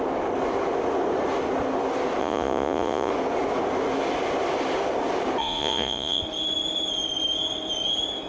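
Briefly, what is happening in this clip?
Singapore MRT subway train running, heard from inside the car: a steady, even rush and rumble.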